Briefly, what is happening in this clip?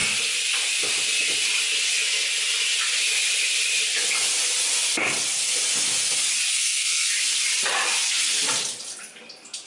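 Kitchen tap running steadily into the sink while a pan is washed, with occasional knocks and clatter of cookware against the sink.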